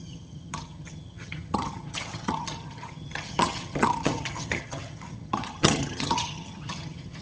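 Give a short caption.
A Chinese handball rally: a rubber handball smacking off the concrete court, the cinderblock wall and players' open hands.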